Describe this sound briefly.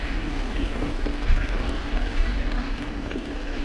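Mountain bike tyres rolling over a gravelly desert dirt trail: a steady crackling rush dotted with small clicks and rattles from the bike.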